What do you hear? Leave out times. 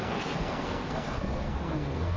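Small river boat's outboard motor running steadily under the boat way, with heavy wind buffeting the microphone and water rushing past the hull.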